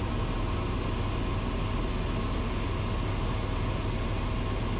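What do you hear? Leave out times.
Steady drone of a tour helicopter's turbine engine and rotor, an unbroken low throb with a faint steady whine above it.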